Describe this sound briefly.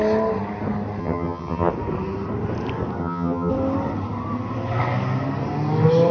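Hyundai Avante (Elantra) sedan's engine revving up and easing off again and again as it is driven hard around a cone course, with tyres squealing in the turns.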